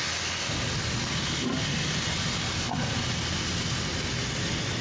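Meat sizzling on barbecue grill grates, a steady hiss, with two brief pops of spitting fat a little over a second apart.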